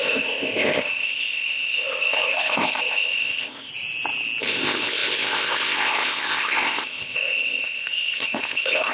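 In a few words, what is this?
pouring water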